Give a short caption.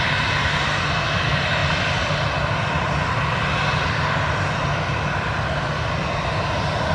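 Boeing 737-800's CFM56-7B jet engines running at taxi idle: a steady whine over a low rumble.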